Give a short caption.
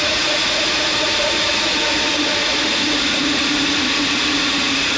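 A 600-watt Cuisinart countertop blender running steadily at speed, whipping eggs while oil is drizzled in to emulsify mayonnaise.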